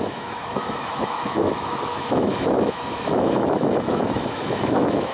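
Boeing 777 jet engines running at low power as the airliner moves along the runway: a steady whine over a rumble that rises and falls in gusts.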